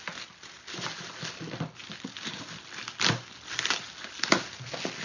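Clear plastic packaging bag crinkling as it is handled and pulled open, with irregular sharp crackles that are loudest about three and about four and a half seconds in.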